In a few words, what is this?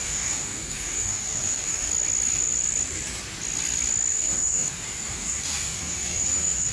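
insect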